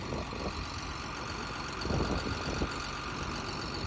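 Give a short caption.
Diesel engines of a John Deere 6620 combine and a John Deere 4955 tractor running steadily at idle.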